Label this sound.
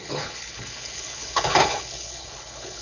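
stove igniter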